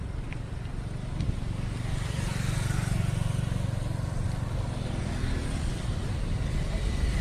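Road traffic on a city street, with motorcycles overtaking close by, over a steady low rumble; it grows louder near the end.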